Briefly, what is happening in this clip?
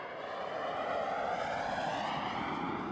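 Radio-control model jet's turbine engine making three fast passes.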